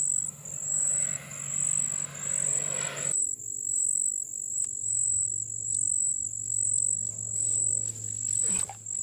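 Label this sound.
insect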